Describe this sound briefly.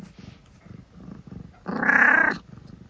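A domestic cat purring close by, a faint low rumble that pulses steadily.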